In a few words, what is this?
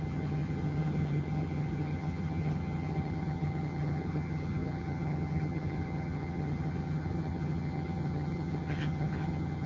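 airliner cabin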